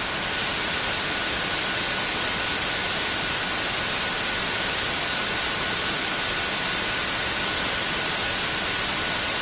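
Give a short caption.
Pure 8383 Hz sine-wave test tone: one high-pitched, unchanging whistle held at a steady level, the kind played to test speakers or shake water and dust out of them.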